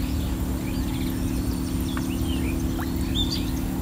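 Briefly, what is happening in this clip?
Rural outdoor ambience of many short bird chirps and calls.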